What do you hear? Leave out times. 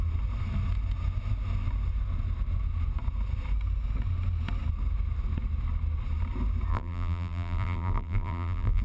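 Airflow rushing past a glider-mounted camera during hang glider flight: steady, low buffeting wind noise on the microphone.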